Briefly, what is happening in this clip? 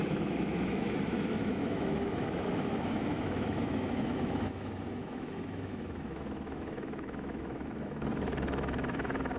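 Heavy diesel engines of fire apparatus running steadily, with the engine note rising and falling a few times as a rig moves.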